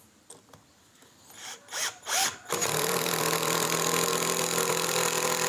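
Ingco S12 (CIRLI1201) 12-volt cordless impact driver sinking a 3-inch screw into mahogany without a pilot hole. It gives a couple of short blips about one and a half seconds in, then its impact mechanism hammers steadily from about two and a half seconds in as the screw drives home.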